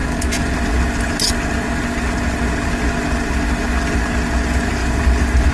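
Steady low hum and hiss of a kitchen appliance running, with two brief light clicks about a half and one and a half seconds in.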